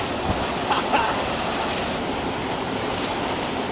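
Steady rush of a waterfall and river rapids pouring into a swimming pool.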